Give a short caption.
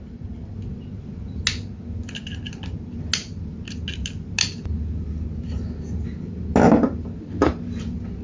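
Scattered sharp clicks and knocks of a Colt 1911 CO2 BB pistol's slide being handled and set down on a table, about eight in all, with light rattles between them.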